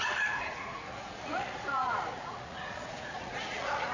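A dog yipping: a few short, high calls that bend up and down in pitch, about one and a half to two seconds in, over background chatter.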